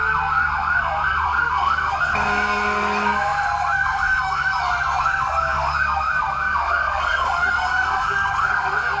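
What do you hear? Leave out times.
Fire truck's siren sounding.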